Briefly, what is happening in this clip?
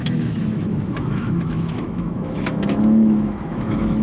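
BMW G87 M2's twin-turbo inline-six heard from inside the cabin while driven hard on track: the revs climb steadily and fall back several times.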